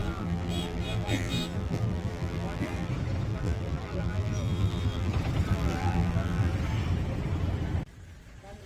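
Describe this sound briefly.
Police siren yelping in fast, repeated sweeps over loud street noise of engines and traffic.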